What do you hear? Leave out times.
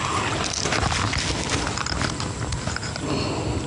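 Fishing tackle handling noise: scattered clicks and rattles of a spinning rod and reel as a lure is cast and retrieved.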